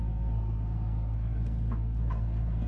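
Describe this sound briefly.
Takeuchi TB325R mini excavator's diesel engine running steadily under hydraulic load as it digs, with scrapes and knocks from the bucket in soil and stones now and then.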